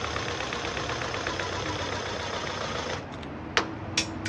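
Cordless drill driving a self-drilling screw through a thin sheet-metal strip, the motor whirring steadily for about three seconds and then stopping. A few light clicks follow near the end.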